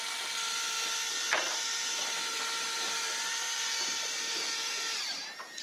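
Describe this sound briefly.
Electric fishing reel's motor winding in line with a steady whine.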